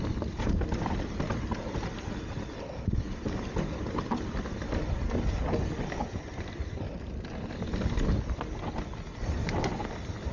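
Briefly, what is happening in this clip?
Mountain bike descending a loose dirt trail: continuous tyre noise over dirt and stones, with frequent knocks and rattles from the bike, picked up by a camera mounted on the bike or rider.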